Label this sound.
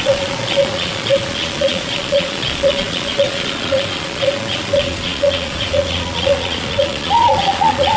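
bird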